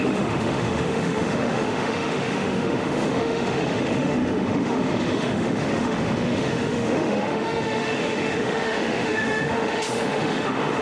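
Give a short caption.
Double-stack intermodal container cars of a freight train rolling past, loud and steady: steel wheels running on rail with a wavering wheel squeal and a few sharp clacks.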